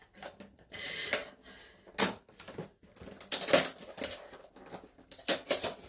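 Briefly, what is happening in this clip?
Clear plastic clamshell food container crackling and clicking as it is handled and pried open, in irregular bursts of sharp crinkles.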